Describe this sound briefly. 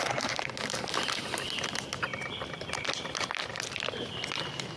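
Plastic candy wrapper crinkling in the hand, a run of irregular crackles that comes and goes as the bag is handled.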